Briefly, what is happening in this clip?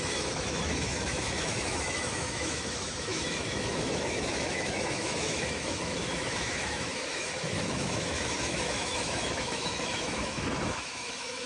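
Freight train cars (tank cars and boxcars) rolling past close by: steady rumble and clatter of steel wheels over the rail joints, with a thin steady ringing from the wheels on the rail.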